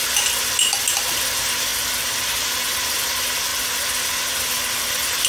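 Pork ribs and chopped onions sizzling steadily as they brown in an Instant Pot's stainless steel inner pot on its high setting. A metal spoon clicks lightly a few times about a second in and again near the end as garlic is added.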